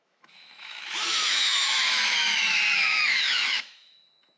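DeWalt 8-volt gyroscopic cordless screwdriver driving a wood screw into a board. Its motor and gear whine builds up over about a second, holds for roughly three seconds with its pitch slowly falling, then stops abruptly once the screw is nearly all the way in.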